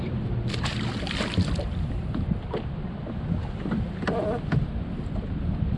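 Wind buffeting the microphone over small waves lapping against a boat hull, with a few short sharp knocks and clicks on the boat deck.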